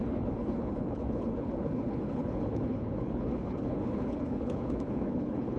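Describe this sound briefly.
Steady road and engine noise inside a moving car.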